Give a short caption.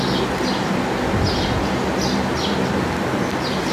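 A puri deep-frying in hot oil in a karahi: a steady sizzle over a low hum.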